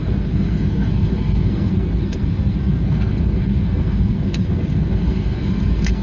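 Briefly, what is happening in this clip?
Steady low rumble inside a Boeing 757's passenger cabin on the ground.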